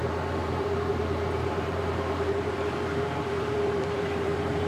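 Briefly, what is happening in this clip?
Electric floor fans running loud and steady, with a constant motor hum.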